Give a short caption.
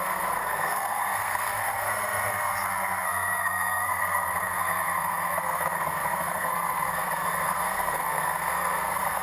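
Blade 350 QX quadcopter's electric motors and propellers droning steadily, heard up close from the onboard camera.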